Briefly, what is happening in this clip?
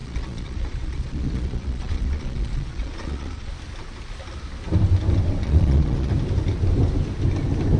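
Steady rain falling, with the low rumble of thunder underneath.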